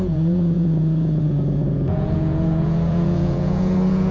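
Kawasaki Zephyr 400χ inline-four motorcycle engine running at steady cruising revs, its pitch holding nearly level. The sound shifts abruptly about two seconds in.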